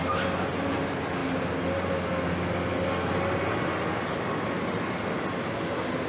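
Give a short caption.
Caterpillar 329E tracked excavator's diesel engine and hydraulics running steadily under load as it digs.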